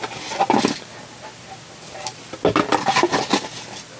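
Small beauty-sample packets and packaging being handled in a cardboard box: a sharp knock about two and a half seconds in, followed by a second of small clicks and rustling.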